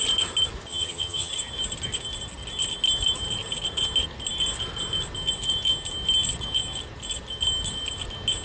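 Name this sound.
horse harness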